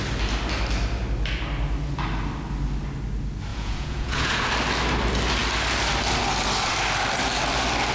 chamber cistern, wine cellar, Maribor - sound of a scroll book ”on nothing”
paper, steps, echo
Maribor, Slovenia, 21 October, 13:00